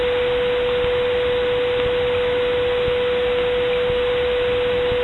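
A steady, unwavering pure tone in the mid range, a constant electrical hum or whine over faint background hiss.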